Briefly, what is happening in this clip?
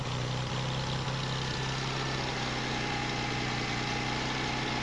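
1957 Mercedes-Benz 300SL's direct-injected, dry-sump straight-six running without load on an engine test stand during its first bench test after rebuild. It idles steadily.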